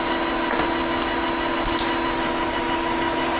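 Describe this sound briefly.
A steady electrical hum and hiss from the recording setup, with several short faint clicks spread through it, typical of a computer mouse being clicked while placing objects in the software.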